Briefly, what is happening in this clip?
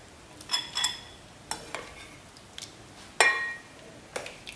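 Metal chopsticks clinking against a ceramic bowl while boiled noodles are lifted in, with wet drips between. The clinks are short, scattered and ringing, and come about a dozen times.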